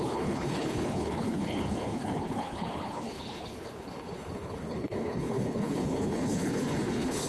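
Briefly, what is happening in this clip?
Mumbai Western Railway EMU suburban train running past along the platform.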